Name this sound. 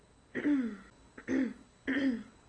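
throat clearing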